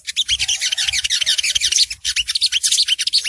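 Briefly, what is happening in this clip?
Olive-backed sunbird giving its fast 'ngriwik' twitter. A few separate high chirps come first.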